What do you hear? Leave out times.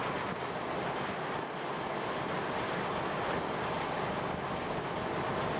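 Steady rushing noise of wind on the microphone and choppy sea, with no distinct events.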